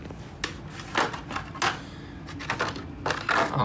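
Hot Wheels card-and-blister toy car packs being handled and shuffled: several sharp plastic and cardboard clicks and knocks.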